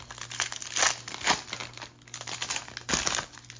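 Foil wrapper of a Topps Finest baseball card pack crinkling in irregular bursts as it is opened and the cards are pulled out.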